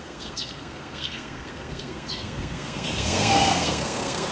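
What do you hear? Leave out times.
Two motor vehicles passing.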